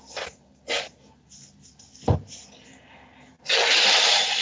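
A man drying his wet hair and face with a towel: quiet rubbing and handling noises, a single knock about two seconds in, then a loud rushing noise near the end that lasts about a second and fades.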